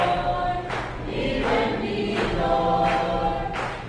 neoscenes: baptismal singing at the YMCA
30 September 2007, ~13:00